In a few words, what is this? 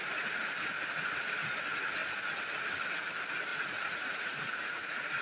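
rain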